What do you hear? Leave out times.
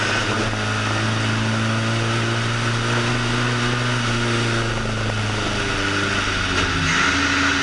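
BMW 2002 ti's four-cylinder engine under race power, heard from inside the cabin, revving up and dropping in pitch several times as it lifts off and changes gear.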